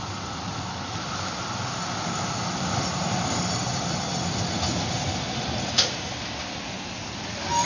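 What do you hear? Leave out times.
Melbourne A-class tram approaching along the street track and pulling in to a stop, a steady low rumble of its wheels and motors on the rails.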